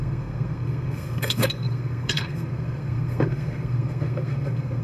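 A few light clicks and clinks of small pin-back buttons being handled and set down, spread over a few seconds, over a steady low background hum.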